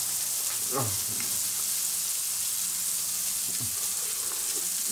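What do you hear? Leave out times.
A burger cooking in a frying pan, sizzling steadily. A few short, low vocal hums come from someone eating.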